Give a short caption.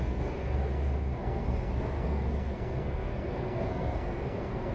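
Singapore MRT Circle Line train running through a tunnel, heard from inside the carriage: a steady, loud low rumble.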